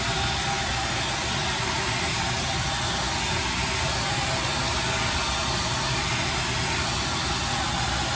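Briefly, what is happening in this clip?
Handheld hair dryer running steadily while drying wet hair: a constant rush of air over a motor hum.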